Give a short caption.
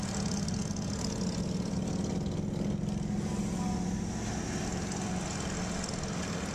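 Steady engine and road noise at highway speed, heard from inside a car driving among a large pack of cruiser motorcycles.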